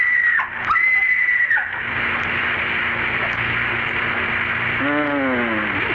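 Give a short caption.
Radio-drama murder scene: two short high-pitched screams, each rising sharply into a held note.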